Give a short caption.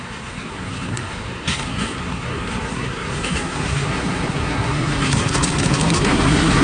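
Diesel engine of an ESU2A narrow-gauge self-propelled power station railcar running as the railcar approaches and passes.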